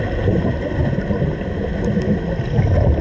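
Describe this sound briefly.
Underwater wet arc welding heard through the water.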